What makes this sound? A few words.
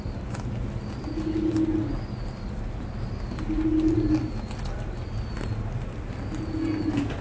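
dove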